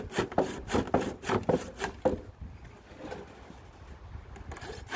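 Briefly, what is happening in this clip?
Crosscut handsaw cutting across a wet 2x4, in fast, even back-and-forth strokes.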